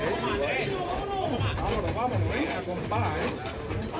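Background chatter: several voices talking at a moderate level, with no single voice standing out.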